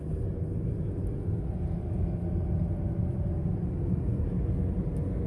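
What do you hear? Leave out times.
Toyota Auris hatchback heard from inside the cabin while driving: a steady low rumble of engine and road noise, slowly getting louder.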